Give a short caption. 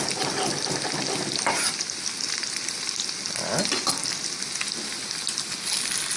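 Potato gnocchi and sliced chestnuts sizzling in oil in a hot sauté pan, with light knife taps on a wooden cutting board as garlic is sliced.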